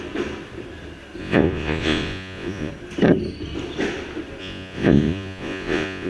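Squash rally: three loud sharp cracks of the ball being struck and hitting the walls, about one every two seconds. Between the shots come short high squeaks of court shoes and scuffing footfalls on the wooden floor.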